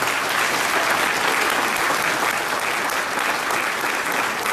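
Large audience applauding, a dense steady clapping that breaks out suddenly.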